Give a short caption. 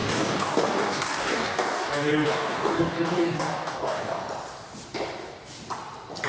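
Table tennis rallies: the ball clicking back and forth off the paddles and the tabletop in quick, irregular ticks, in several bursts of play with short pauses between points.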